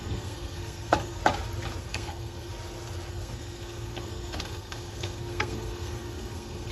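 Plastic spatula stirring sliced mushrooms in butter in a nonstick frying pan: a few sharp taps and scrapes against the pan, over a faint sizzle and a steady low hum.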